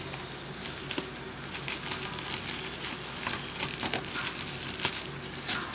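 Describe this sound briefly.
Plastic bubble wrap crinkling as hands handle and pull at it, with irregular small crackles and clicks.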